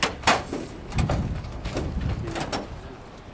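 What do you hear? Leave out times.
Hinged steel-framed reflector door of a parabolic solar concentrator being worked open by hand.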